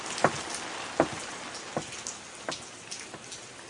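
Light rain falling steadily, with single drops splashing every second or so. Faint.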